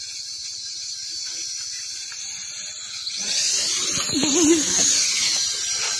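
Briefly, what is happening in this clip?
Small quadcopter drone's electric motors and propellers whining, the pitch wavering up and down as it flies.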